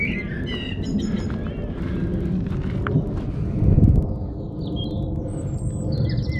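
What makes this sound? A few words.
bird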